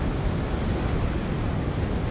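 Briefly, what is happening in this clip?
Ocean surf: waves breaking and washing ashore, a steady loud rush with a strong low rumble.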